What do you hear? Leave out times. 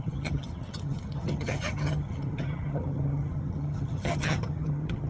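Kitchen knife slicing boiled pork intestine on a plastic cutting board: soft, irregular taps and scrapes as the blade meets the board, over a steady low background rumble.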